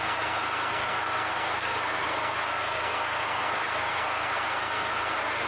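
Multipro GG 3900 portable generator engine running at a steady speed. It is powering a switched-on inverter welder but is not yet under welding load, so it gives an even, unchanging hum.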